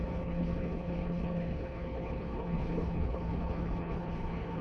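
Scania K280UB bus heard from inside the cabin while under way: a steady engine and drivetrain drone over road rumble, with an odd steady whir on top.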